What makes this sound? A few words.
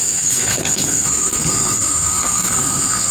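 insects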